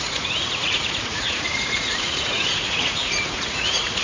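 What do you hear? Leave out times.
Songbirds singing and calling from the forest edge: many short chirps and trills overlapping throughout, over a steady outdoor hiss.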